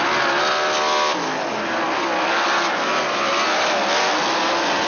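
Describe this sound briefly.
A pack of winged sprint cars racing, several V8 engines running at once, their pitches rising and falling as the cars lift and get back on the throttle through the turns. The sound is loud and continuous.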